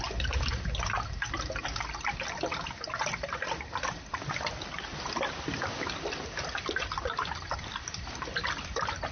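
Liquid sloshing and splashing inside a round-bottomed glass flask as it is swirled and shaken by hand. It is a faint, irregular run of small splashes and clicks with no pause.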